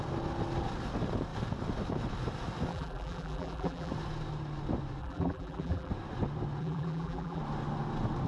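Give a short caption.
C5 Corvette Z06's LS6 V8 heard from inside the cabin at track pace.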